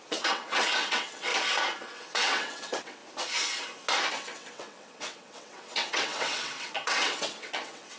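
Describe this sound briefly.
Steel parts and tools clattering and knocking together: many irregular metal-on-metal impacts in quick clusters, each with a short ring.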